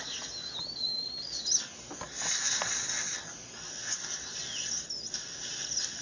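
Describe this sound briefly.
Dental surgical suction and water spray hissing, with irregular high squeals and short whistling glides.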